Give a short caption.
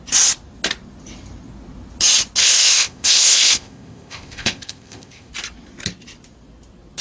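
Aerosol can of carburetor cleaner sprayed in short hissing bursts onto the dirty valve parts of a gas brush cutter's carburetor. There are about six bursts.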